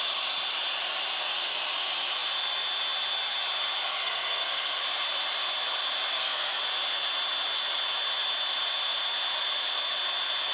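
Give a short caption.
CNC router spindle running at about 19,000 RPM while a 3/16-inch end mill mills a slot in sheet metal: a steady high whine over the cutting noise.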